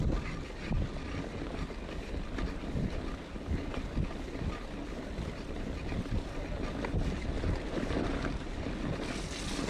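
Gravel bike riding over a bumpy dirt trail: steady rumble of the tyres on the ground, with wind buffeting the camera microphone and a few sharp knocks and rattles from the bike going over bumps.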